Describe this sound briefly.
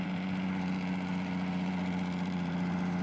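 A vehicle's engine running at a steady pitch.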